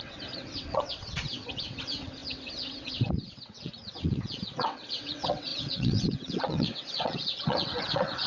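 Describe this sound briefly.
Newly hatched chicks peeping in a constant stream of high chirps.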